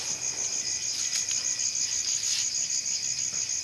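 Night-time crickets chirping: an even, high-pitched pulsing trill, several pulses a second, over a constant high insect buzz.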